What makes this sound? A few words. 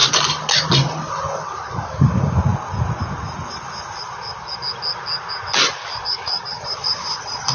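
air rifle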